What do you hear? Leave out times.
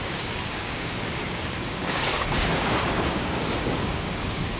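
Storm at sea: a steady loud rush of wind and surf.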